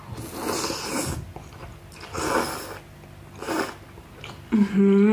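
A person slurping hot instant noodles coated in melted mozzarella, in three noisy sucks: a long one of about a second, a shorter one, then a brief one. Near the end a drawn-out hummed "mmm" begins.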